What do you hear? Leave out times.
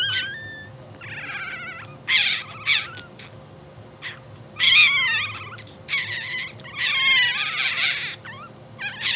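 Newborn bulldog puppies squeaking and whimpering.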